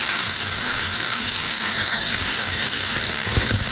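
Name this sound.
welder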